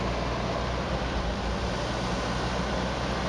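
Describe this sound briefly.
Mitsubishi Pajero's engine running steadily at low revs as the vehicle is winched slowly forward through deep mud.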